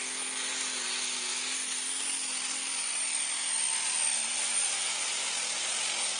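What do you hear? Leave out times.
John Deere superstock pulling tractor's turbocharged diesel engine running at full power as it hauls the sled.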